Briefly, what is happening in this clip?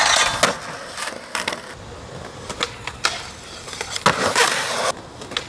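Skateboard wheels rolling on concrete, broken by sharp clacks of tail pops and board landings.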